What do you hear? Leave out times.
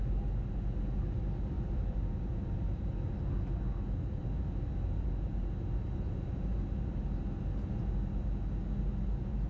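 Airbus A321LR jet engine and airflow noise heard inside the passenger cabin during takeoff: a steady, loud low rumble with faint, even whining tones above it.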